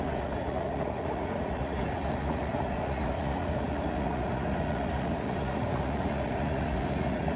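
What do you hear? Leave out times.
Freight cars of a long mixed freight train, covered hoppers and tank cars, rolling steadily past on the main line: a continuous noise of steel wheels running on the rails.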